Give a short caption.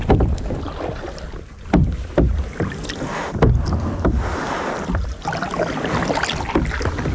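Sea kayak paddle strokes.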